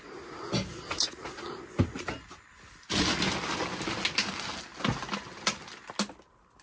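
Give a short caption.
Rustling and scattered clicks and knocks of household junk and plastic bags being brushed past and moved.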